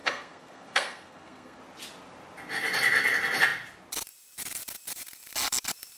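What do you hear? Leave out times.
Hand file rasping against a small workpiece clamped in a bench vise.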